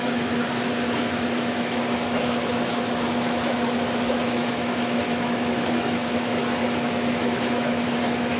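A fan-driven machine running in a small room: a steady hum at a constant pitch under an even hiss.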